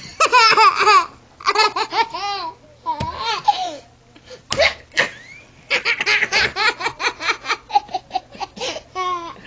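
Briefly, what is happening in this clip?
A toddler laughing hard in repeated runs of high-pitched belly laughs.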